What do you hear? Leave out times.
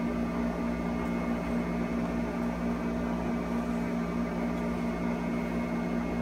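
Steady electrical hum: a low tone with fainter higher tones above it, unchanging throughout.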